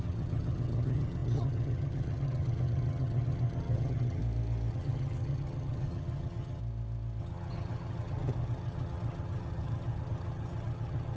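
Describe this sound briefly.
Steady machine hum, as of a motor running, with many even tones that hold the whole time; a few faint short voice-like glides sit over it.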